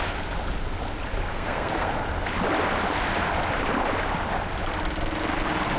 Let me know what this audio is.
HARBOR AT NIGHT AMBIENCE
Night harbor atmosphere, sound of the sea, boats and crickets.
PUERTO DE NOCHE
Ambiente nocturno de puerto, sonido del mar, barcos y grillos.